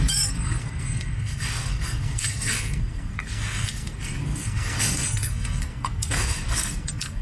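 Hand tools and the steel EGR valve and pipe clinking and scraping as a nut is worked loose with a wrench and the parts are handled, in scattered irregular clicks with a sharper clink about half a second in and another near the end. A low steady rumble runs underneath.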